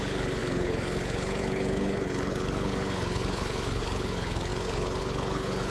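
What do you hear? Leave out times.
Gas walk-behind push mower's small single-cylinder engine running steadily while cutting tall grass.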